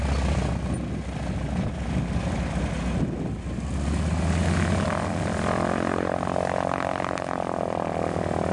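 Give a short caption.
North American SNJ trainer's Pratt & Whitney R-1340 nine-cylinder radial engine running at taxi power.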